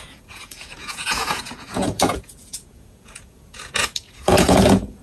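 White cardstock being handled and pressed together with soft rustling, then scissors cutting through the card in short snips near the end, the loudest about four and a half seconds in.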